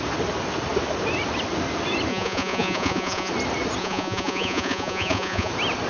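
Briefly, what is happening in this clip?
Steady rush of river water, with small birds giving many short, high chirps over it.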